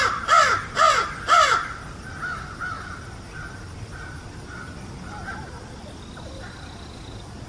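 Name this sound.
crow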